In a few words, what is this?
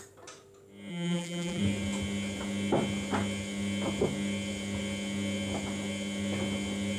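washing machine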